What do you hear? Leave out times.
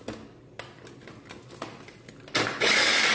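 A few clicks and knocks.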